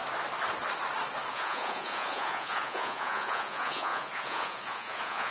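Footsteps crunching on the gravel floor of a mine tunnel as a group walks, an irregular run of steps about two a second.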